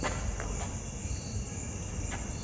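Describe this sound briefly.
Night insects.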